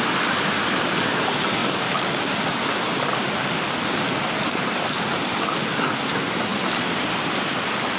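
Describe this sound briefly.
Steady rush of a flood-swollen river, slowly fading.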